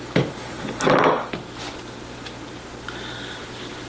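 Spatula tapping and scraping sourdough starter off against the rim of a container: a light tap, then a short scrape about a second in, followed by a steady low hum.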